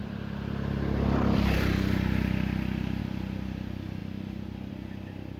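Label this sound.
vehicle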